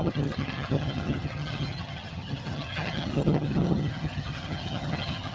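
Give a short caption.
Steam chime whistle of an LNER A4 Pacific at the head of a double-headed train.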